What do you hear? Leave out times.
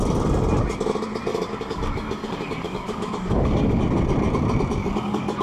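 Several motocross dirt bike engines running at idle close by, with a steady pulsing beat.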